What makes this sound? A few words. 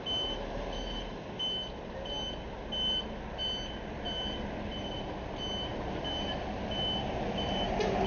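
reversing alarm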